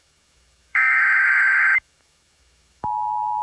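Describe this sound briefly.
Emergency Alert System broadcast.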